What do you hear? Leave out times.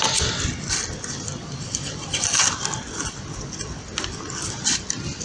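Handling noise: scattered clicks, taps and rustles as hands work a plastic pipe and cable.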